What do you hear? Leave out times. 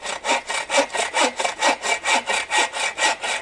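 A 24-inch bucksaw blade cutting through a dry pine pole in rapid, even push-pull strokes.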